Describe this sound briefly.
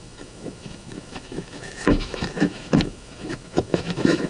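Plastic interior light housing snapping into the car's headliner clip as it is pressed home.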